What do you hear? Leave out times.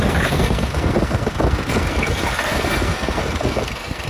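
Volvo Penta inboard marine diesel engine running, heard through the open engine hatch.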